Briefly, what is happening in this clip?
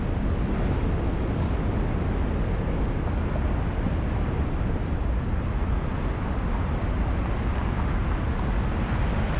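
Steady wind noise buffeting the microphone, with low road rumble, while riding an electric scooter (Segway Ninebot Max G30LP) at speed.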